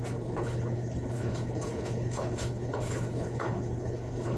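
Chef's knife slicing strips of celery into julienne on a cutting board: irregular light knocks of the blade meeting the board, the sharpest a little past halfway.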